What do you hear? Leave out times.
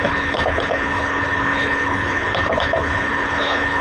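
Computer mouse double-clicking.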